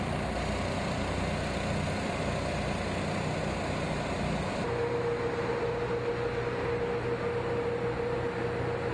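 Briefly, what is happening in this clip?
Steady machine drone of large restoration blowers forcing air through flexible ducts.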